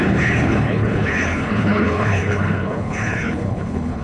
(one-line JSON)
{"title": "Riversdale Way, Newcastle upon Tyne, UK - Newburn Hough Industrial Estate", "date": "2020-02-08 14:02:00", "description": "Recorded near Hanson plant with a Tascam DR-05 placed in an WeatherWriter clipboard as a windshield. Noise of scrambling motorcycles from adjacent land.", "latitude": "54.97", "longitude": "-1.72", "altitude": "5", "timezone": "Europe/London"}